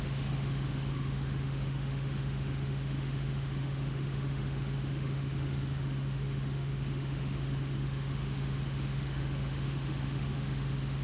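Steady drone of a tour helicopter's engine and rotors in flight, heard from inside the cabin, with one strong low hum.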